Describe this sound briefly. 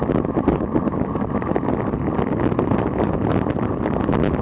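Wind rushing over the microphone of a camera mounted on a road bicycle at about 30 mph: a loud, steady buffeting roar with no break.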